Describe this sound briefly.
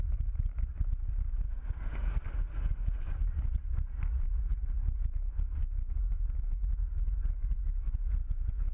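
The Scorpion steel looping roller coaster running at speed, heard from on board: wind buffeting the microphone with a heavy low rumble, and a dense rattle of the train on the track.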